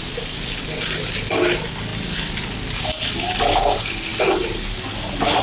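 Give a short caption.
Steel spatula scraping and knocking against a nonstick pan as poha (flattened rice) is stirred and fried, over a low frying sizzle.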